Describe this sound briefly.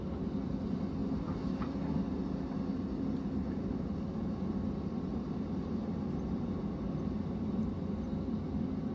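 Hyundai 220LC crawler excavator's diesel engine running steadily under digging load, with a few faint clicks along the way.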